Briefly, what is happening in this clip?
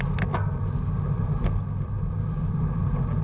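Wind buffeting the microphone of a camera riding along with road cyclists, a loud steady low rush mixed with tyre and road noise.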